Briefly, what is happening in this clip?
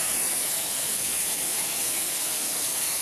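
Rushing water of a waterfall cascading over rocks on a mountain stream.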